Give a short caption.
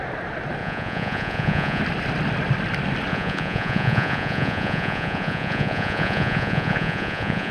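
Storm-swollen, muddy creek rushing fast over rocks, running higher than usual from rain runoff. The water noise is steady and even.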